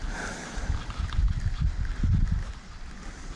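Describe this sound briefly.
Wind buffeting the microphone in uneven gusts of low rumble.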